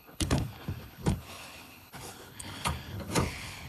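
A few sharp clicks and knocks as a cable strain relief is worked into a knockout hole in the side panel of a Xantrex inverter charger, the loudest near the start and near the end.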